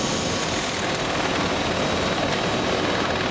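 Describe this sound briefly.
Automatic open-mouth bagging machine running: a steady, dense mechanical noise with faint hum tones.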